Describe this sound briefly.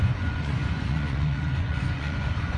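Double-stack intermodal freight cars rolling past on the rails, a loud steady rumble of wheels on track with faint clickety-clack.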